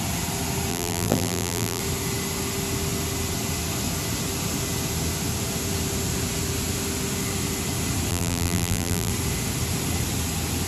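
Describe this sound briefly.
A 3-in-1 shredder-type plastic film recycling and pelletizing line running.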